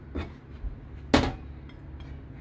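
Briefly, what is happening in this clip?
Kitchen prep sounds: scattered knocks and clinks of utensils and dishes.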